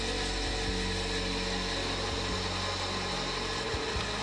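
MJ344BT woodworking band saw running steadily, its 19 mm bimetal blade cutting lengthwise through a log on the sliding table; a low hum changes slightly a little past the middle.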